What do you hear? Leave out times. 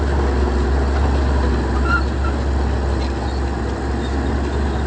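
Heavy diesel earthmoving machinery running steadily with a deep rumble.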